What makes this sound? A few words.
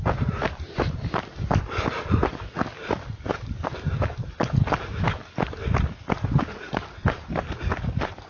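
footsteps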